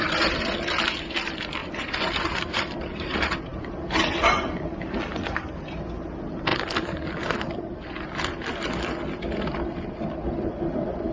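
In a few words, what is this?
handling noise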